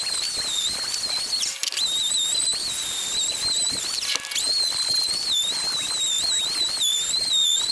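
DeWalt random orbit sander running on a wooden 4x4 beam: a steady, high-pitched motor whine that wavers and dips in pitch several times as the sander is pressed and moved over the wood.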